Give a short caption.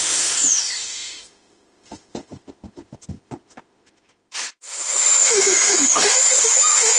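Electric drill spinning a wooden handle against a steel blade, wood turning with the drill as a lathe.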